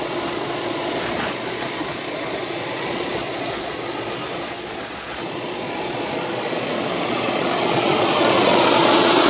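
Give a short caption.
Steady engine drone with a thin high whine above it.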